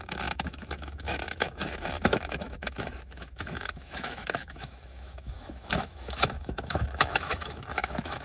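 Rummaging through the contents of a new handgun's case: scattered clicks, knocks and scrapes of plastic and packaging being handled, over a low steady hum.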